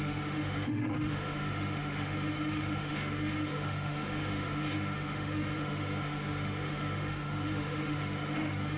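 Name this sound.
refrigerator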